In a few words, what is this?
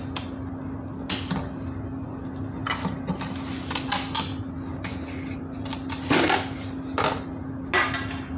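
cordless drill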